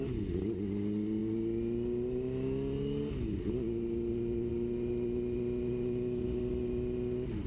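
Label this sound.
motorcycle engine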